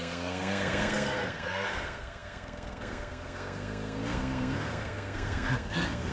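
Two-stroke dirt bike engine revving up and backing off several times, its pitch rising and falling with the throttle.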